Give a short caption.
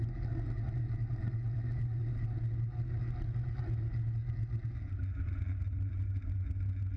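Wind and wheel noise from a track bike ridden fast around a wooden velodrome, picked up by a camera on the bike: a loud, steady low rumble.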